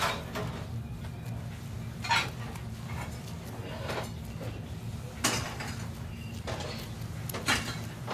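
Kitchen utensils and dishes clinking and knocking, a few separate clatters every couple of seconds, over a steady low hum.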